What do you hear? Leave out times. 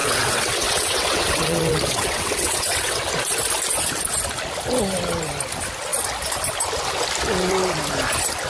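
Shallow stream water running and splashing around hands working a metal chain in it, with a few clinks. Short wordless voice sounds come several times over the water.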